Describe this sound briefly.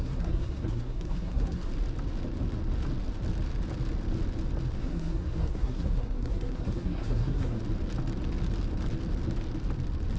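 Steady heavy rain on a car's roof and windshield, heard from inside the cabin, mixed with the hiss of tyres and road noise on a wet freeway.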